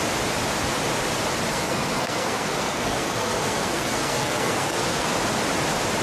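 Hurricane wind and rain, a steady rushing noise through the trees, with one brief click about two seconds in.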